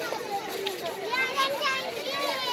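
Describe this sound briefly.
Children shouting and chattering at play, many high voices overlapping.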